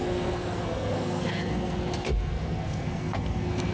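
A car engine idling with a steady low hum, a brief laugh over it, and a single thump a little over two seconds in.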